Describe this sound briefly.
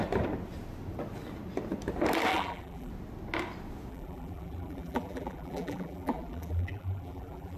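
Large plastic toy castle playset being handled and turned around on a tabletop: a series of knocks and rubs.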